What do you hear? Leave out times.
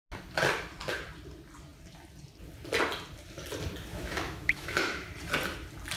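A Doberman chewing raw chicken.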